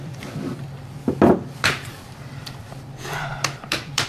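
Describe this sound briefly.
Several sharp knocks and clicks.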